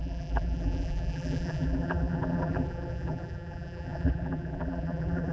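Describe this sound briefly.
Steyr-Puch Haflinger's air-cooled flat-twin engine running under load off-road.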